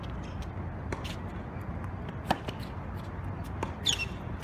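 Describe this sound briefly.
Tennis rally.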